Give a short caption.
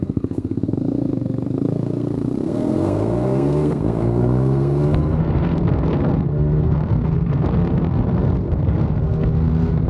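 BMW G310RR's single-cylinder engine through a newly fitted exhaust, heard on the move with wind on the microphone.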